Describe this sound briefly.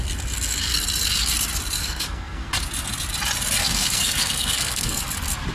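Skateboard wheels rolling over concrete, a steady gritty rumble.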